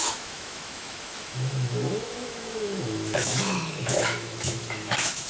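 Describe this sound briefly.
Cornered cat hissing and growling defensively.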